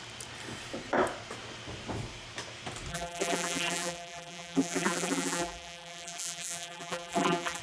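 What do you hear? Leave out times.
Sealed trading card boxes and packs being opened by hand: plastic wrap and packs crinkling and tearing in short bursts, with clicks of cardboard and cards being handled.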